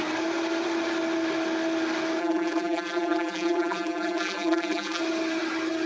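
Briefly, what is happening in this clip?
Electric blender switched on at high speed, puréeing a batch of cooked brown-sauce mixture.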